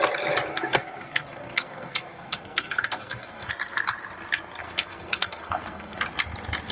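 Bare chassis of a Bachmann N Class mogul OO-gauge model locomotive running along model railway track: a light running noise with irregular sharp clicks from the wheels and mechanism.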